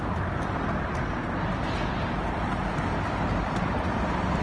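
Steady rush of wind noise on a handheld phone's microphone as it is carried at a run along a street.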